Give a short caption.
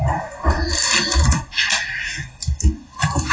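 Computer keyboard being typed on: irregular key clicks as a number is entered.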